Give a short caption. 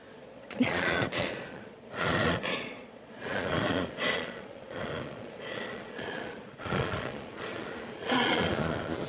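A woman weeping: irregular gasping, shaky breaths and sobs.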